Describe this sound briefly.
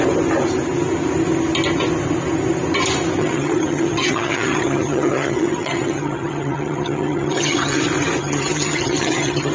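Water being poured into a large stainless steel cooking pot of chicken, with scattered metal clinks and knocks of the pot, over a steady low hum.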